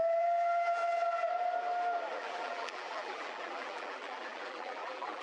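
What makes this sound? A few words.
steam whistle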